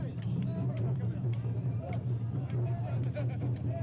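Mikoshi bearers chanting as they carry the portable shrine: many voices overlapping in short rising-and-falling calls over a steady crowd rumble, with scattered sharp clicks.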